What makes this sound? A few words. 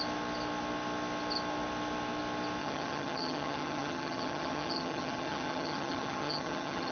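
machine hum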